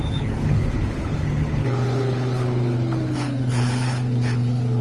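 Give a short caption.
Tractor engine running steadily while pulling a hay baler, its pitch wavering slightly with the load.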